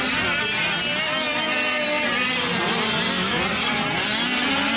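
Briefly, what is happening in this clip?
Several gas-powered 5th-scale RC trucks' small two-stroke engines running at once, their pitches overlapping and repeatedly rising and falling as the throttles open and close.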